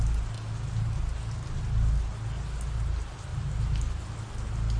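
Steady rain falling, an even hiss, over a low rumble that swells and fades every couple of seconds.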